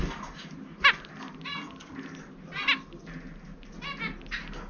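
Male zebra finch singing: a quick run of short nasal buzzy notes, with two louder, sharper notes about one and two and a half seconds in.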